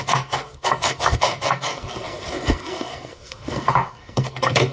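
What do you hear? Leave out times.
Paintbrush rubbing back and forth across a small painted board.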